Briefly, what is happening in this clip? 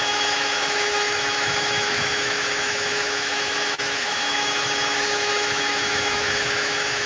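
CNC router spindle running steadily with a high whine while its V-bit carves into olive wood and epoxy resin, with the hiss of the cut under it.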